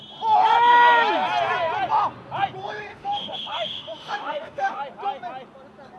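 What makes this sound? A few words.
whistle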